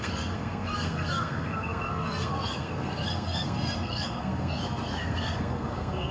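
Noisy miners calling at dawn: many short, sharp, repeated high calls from several birds, with a quick rapid-fire run of notes near the end.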